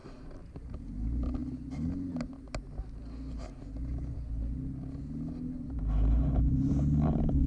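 Off-road 4x4's engine revving up and down several times over a low rumble, which grows louder about five and a half seconds in. A few sharp knocks come near the middle.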